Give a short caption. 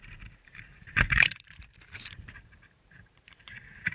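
Rustling, scraping and light rattling of a player's clothing and gear close to the camera, with faint crackles.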